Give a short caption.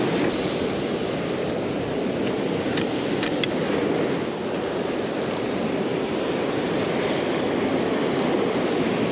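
Ocean surf breaking and washing over shoreline rocks, a steady rushing wash of white water.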